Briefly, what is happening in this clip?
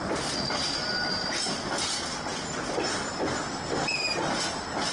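Train wheels clattering over rail joints and pointwork.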